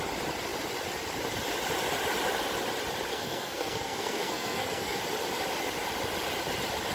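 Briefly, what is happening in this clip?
Lake Michigan surf: small waves breaking and washing up onto a sandy shore, a steady rushing noise that swells and eases as each wave comes in.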